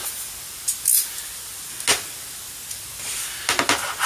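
Mostly near silence, with a few faint clicks and taps of small metal lock parts being handled: one about a second in, a sharper click about two seconds in, and a few light clicks near the end.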